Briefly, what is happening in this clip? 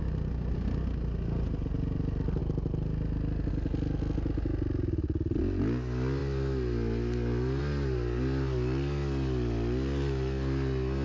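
2005 Suzuki RM-Z450's single-cylinder four-stroke engine running under throttle while being ridden, its pitch climbing and dropping as it accelerates and shifts.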